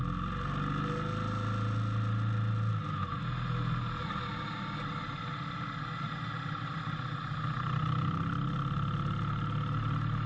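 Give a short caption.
Motorcycle engine running while the bike is ridden, its pitch rising and falling several times with the throttle and gear changes, picked up by a camera mounted on the bike.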